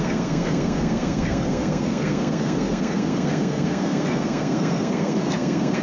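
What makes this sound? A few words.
fishing reel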